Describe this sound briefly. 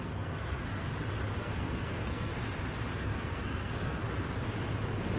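Steady drone of an aircraft in flight, a low engine hum with a broad rushing noise over it.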